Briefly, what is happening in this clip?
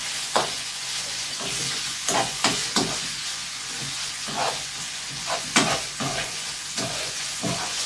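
Small pieces of chicken breast sizzling as they fry in a pan.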